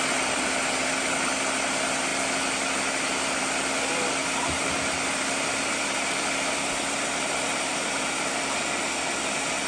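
Countertop blender motor running steadily, puréeing chipotle peppers in adobo sauce with onion and lime juice into a thick marinade paste: a loud, even motor whine with a low hum.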